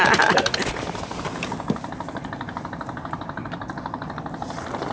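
A boat engine running steadily with a rapid, even chugging. A man's voice trails off in the first second, and there is a single short knock about two seconds in.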